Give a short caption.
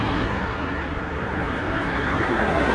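Steady road traffic: car engines and tyres on a busy city road, with individual cars swelling as they pass.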